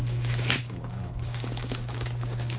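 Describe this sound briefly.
Plastic sack packaging crinkling and rustling as it is gripped and pulled open by hand, with a few sharper crackles, over a steady low hum.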